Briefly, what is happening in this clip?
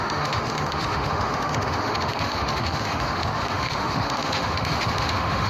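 Bicycle rolling fast along a gritty road shoulder, heard from the rider: a steady rushing noise of tyres and wind on the microphone, with a continuous crackle of small grit under the wheels.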